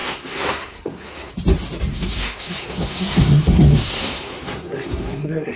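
Plastic protective wrapping being pulled off a subwoofer, rustling and crinkling in uneven bursts, with a few dull knocks from handling the heavy cabinet.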